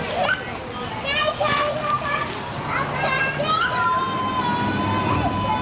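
Children playing, their high-pitched voices calling and squealing without clear words; from about three and a half seconds in one child holds a long, steady high note.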